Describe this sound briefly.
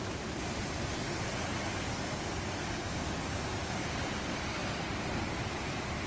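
River in flood rushing through rapids: loud, steady whitewater noise with no break.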